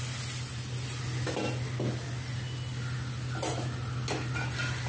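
A spoon stirring a watery spice mixture in a kadai on a gas burner. A faint sizzle and a steady low hum run underneath, with about four sharp clinks of the spoon against the pan.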